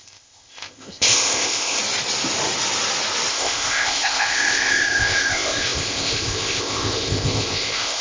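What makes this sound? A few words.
hiss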